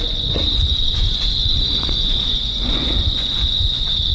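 A steady high insect trill, with a hunter's short mouthed "meh" bleats in the first half-second, made to stop a buck for a shot.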